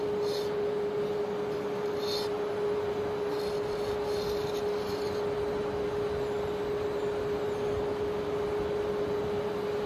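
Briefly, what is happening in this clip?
Steady rushing of wet alluvial sand pouring out through the discharge opening of a barge's cargo hold, over a constant machine hum.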